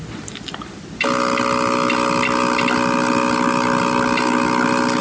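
Small flywheel DC motor on an ESU decoder tester, driven by a Lenz DCC decoder, starting up about a second in and running slowly with a steady whine and irregular ticking. The rough, jerky running is the sign of a motor-control problem in the decoder.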